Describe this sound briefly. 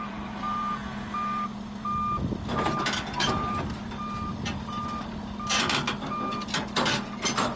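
Caterpillar D6R bulldozer reversing off the back of a lowboy trailer: its backup alarm beeps steadily over the diesel engine running. Repeated loud metal clanks come from the steel tracks on the trailer deck.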